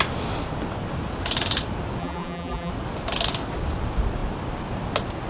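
Hand ratchet wrench clicking in two short, quick bursts about two seconds apart, with a single light click before and after, as the upper intake manifold bolts are run down.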